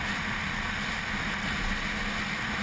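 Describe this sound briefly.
Car driving at speed: a steady rush of wind and road noise with the even drone of its engine, picked up by a camera mounted on the outside of the car's tail, with no gear changes or revving.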